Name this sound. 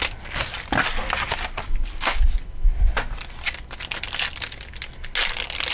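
foil wrapper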